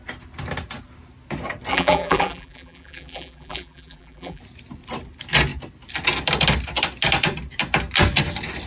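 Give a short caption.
Irregular clicks, taps and small rattles of server parts being handled and fitted back into a Dell R610 chassis during reassembly, coming in clusters with short pauses between.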